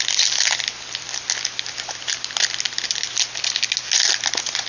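A 2009 Leaf Certified football card pack's wrapper crinkling and tearing as it is pulled open by hand, in many irregular crackles, with the loudest rip near the end.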